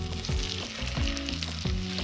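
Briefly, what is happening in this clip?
Beef steaks frying in hot oil in a frying pan: a steady hissing sizzle.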